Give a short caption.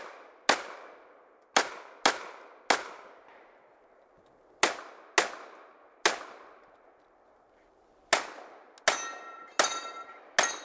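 Rapid gunfire in quick strings of two to five shots, each crack with a short echo.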